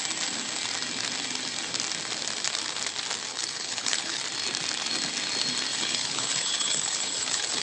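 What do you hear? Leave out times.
Heavy rain pattering and crackling, with an E464 electric locomotive and Vivalto double-deck coaches rolling past and pulling away.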